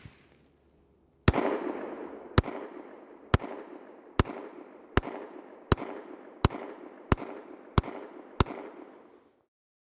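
Ten shots from a Glock 43X 9mm pistol, starting about a second in, fired about one a second and quickening slightly toward the end. Each shot trails off in a long echo.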